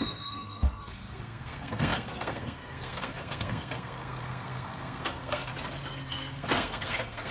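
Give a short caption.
Natural-gas Peterbilt 320 automated side-loader garbage truck running, with air brakes hissing as it stops beside a cart.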